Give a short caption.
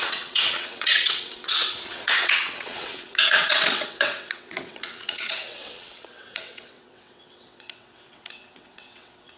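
Steel wrench, socket and rotor-holding bar clinking and knocking against the bolt and rotor, mixed with a man's strained grunts and breaths, in irregular bursts with pauses between. These are the sounds of a motorcycle's alternator rotor bolt being pulled up to its final torque.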